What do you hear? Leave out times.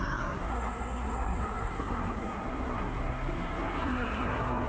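Street ambience heard while riding: a steady wash of road and traffic noise.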